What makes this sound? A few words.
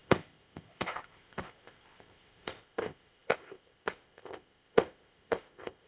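wood striking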